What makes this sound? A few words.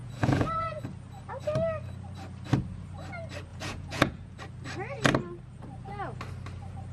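cordless drill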